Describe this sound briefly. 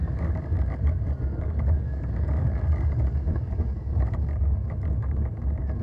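Steady low rumble picked up by an onboard camera in a radio-controlled model jet as it taxis on the runway.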